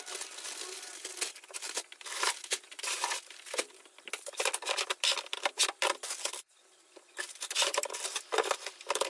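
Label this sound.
rustling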